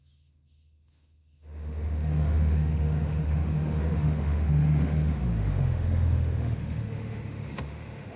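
Outboard motor boat running at speed: a low engine drone with a rush of wind and water starts suddenly about one and a half seconds in. The engine pitch drops around five and a half seconds in and the sound eases off toward the end.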